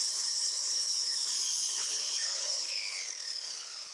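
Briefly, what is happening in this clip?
Handheld electric circular saw: a few knocks and clicks as it is handled.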